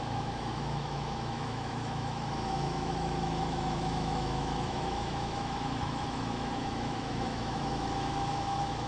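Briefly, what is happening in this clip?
Go-kart's small engine running under way, heard from on board, its note rising and falling a little as the throttle changes, with a steady high whine over it.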